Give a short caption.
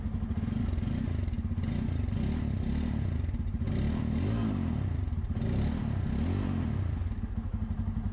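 Bajaj Pulsar N250's 250 cc single-cylinder oil-cooled engine idling through its twin-outlet exhaust with a pronounced beat, the revs rising briefly and dropping back several times.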